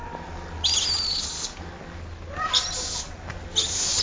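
Barbary macaques chirping up in a tree: three short, high-pitched calls about a second apart.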